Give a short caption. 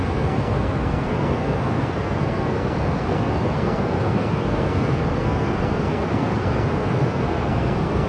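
Greer Spring's outflow rushing over rocks and logs in whitewater rapids, a loud, steady roar of water.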